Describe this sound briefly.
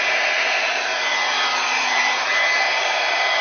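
Drew Barrymore flower hair dryer running steadily on low, a continuous rush of air with a steady whine.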